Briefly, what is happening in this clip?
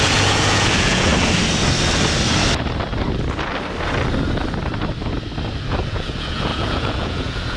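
Suzuki V-Strom 650's 645 cc 90-degree V-twin running under way, its pitch rising and falling with changes of speed, with wind buffeting the microphone. The sound changes abruptly a few times where the footage cuts.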